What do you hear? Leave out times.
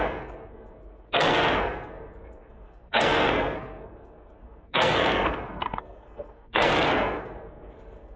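Great Lakes Firearms GL-15 .223 Wylde AR pistol, with a 7.5-inch barrel and muzzle brake, fired semi-automatically in an indoor range: eleven single shots.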